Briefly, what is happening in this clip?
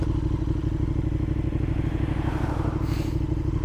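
KTM 1290 Super Duke R's V-twin engine idling.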